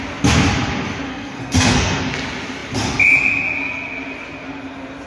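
Three loud thuds about a second and a quarter apart in an ice hockey arena. A high steady tone follows and fades out over about a second and a half, over a low steady hum.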